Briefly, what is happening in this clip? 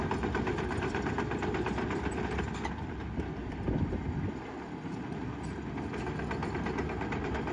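Hitachi ZX135US-6 excavator's diesel engine running under working load as the machine tracks and swings.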